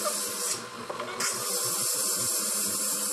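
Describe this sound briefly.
Agate ring stone ground against a spinning, water-fed diamond lap on a faceting machine.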